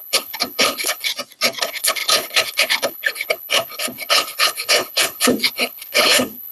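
A bench chisel pared by hand across wood with its flat side down, shaving off fibres in a quick run of short, irregular scraping strokes, about three a second.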